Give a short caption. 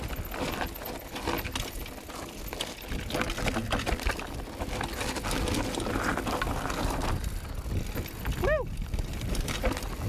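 Mountain bike riding down a rough rocky gravel trail: tyres crunching over loose stones and the bike rattling over bumps in a constant clatter of small knocks, with wind buffeting the microphone.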